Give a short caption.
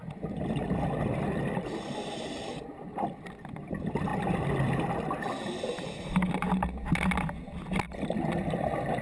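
Scuba diver breathing through a regulator underwater: a short hiss on each inhale.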